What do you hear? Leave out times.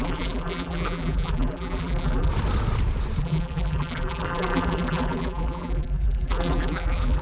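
Mountain bike descending a dirt trail at speed: wind buffeting the microphone with a steady rumble, over the rolling noise of the tyres on dirt, with occasional knocks and rattles from the bike over bumps.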